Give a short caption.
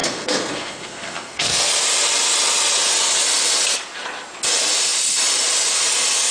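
Ahcon automatic tyre inflation station blowing compressed air into a car tyre.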